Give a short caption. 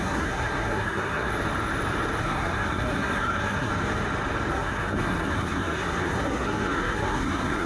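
Heavy diesel mining machinery running steadily: a BEML BE1000 excavator working and BEML BH60M dump trucks idling, a continuous engine hum.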